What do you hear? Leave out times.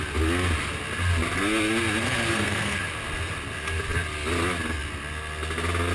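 Off-road vehicle engine on a trail, revving up and down.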